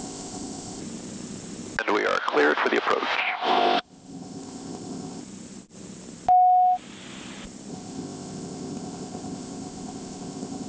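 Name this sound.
aircraft intercom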